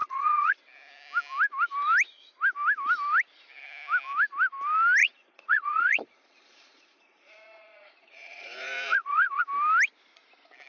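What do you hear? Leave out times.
A flock of sheep and lambs bleating, many separate overlapping calls.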